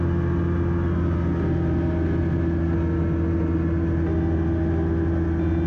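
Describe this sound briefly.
Light aircraft engine and propeller running steadily at cruise power, heard from inside the cockpit.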